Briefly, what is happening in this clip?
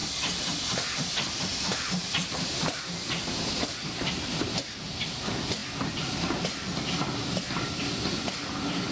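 GWR 2800 class 2-8-0 steam locomotive No. 2857 pulling away with a train of coaches. Its exhaust beats mix with a loud hiss of steam from the open cylinder drain cocks, and the sound grows louder as the engine draws near.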